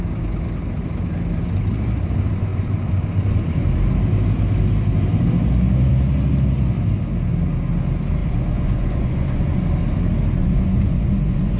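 Scania K310UB city bus's diesel engine running as the bus drives along a street, heard from inside the passenger cabin with road noise. The engine note climbs and gets louder between about three and a half and six and a half seconds in as the bus picks up speed, then settles, with a few faint rattles near the end.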